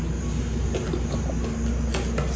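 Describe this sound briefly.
Metal spoon and fork scraping and clinking on a ceramic plate as noodles are scooped up.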